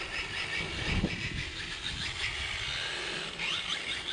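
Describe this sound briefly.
Brushless electric motor of a 4WD RC drift car whining, its pitch rising and falling over and over as the throttle is worked and the wheels spin on a wet, slippery surface.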